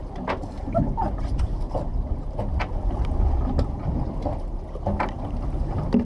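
Wind on the microphone and the steady low rumble of a small boat at sea, with scattered clicks and knocks and one louder knock about six seconds in.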